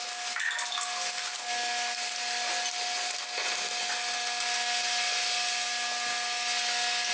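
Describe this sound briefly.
Contact-miked styrofoam sound sculpture being scraped and rubbed, amplified into dense scratchy noise over several steady held drone tones from a live loop.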